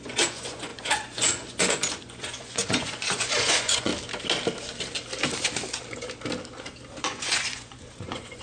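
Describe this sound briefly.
Irregular hard plastic clicks, taps and rattles of a fuel pump assembly being handled and worked down into the opening of a plastic fuel tank.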